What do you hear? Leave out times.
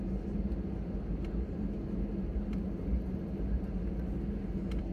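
Cabin noise of an Airbus A320-214 taxiing: its CFM56 engines at taxi power give a steady hum, over a low rumble from the rolling aircraft.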